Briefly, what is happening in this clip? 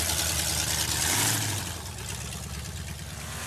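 Lifted mud-bog trucks' engines running hard at high revs as they plough through deep mud, one after another.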